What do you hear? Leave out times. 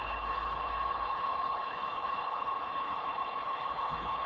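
A model diesel locomotive's DCC sound decoder playing a diesel engine at a steady idle through its small speaker: an even, slightly buzzy running sound with a steady hum, and a higher tone that comes and goes.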